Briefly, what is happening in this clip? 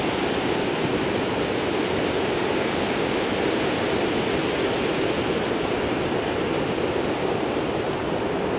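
Ocean surf breaking on a sandy beach: a steady, continuous wash of waves with no single crash standing out.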